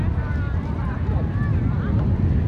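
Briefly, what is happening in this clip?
Wind buffeting the microphone with a heavy low rumble, under scattered distant shouts and calls from players and spectators.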